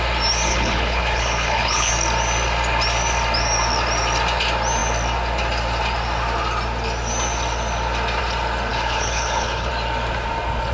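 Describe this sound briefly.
Tractor engine running steadily at a distance as it pulls a field crop sprayer, a low even hum.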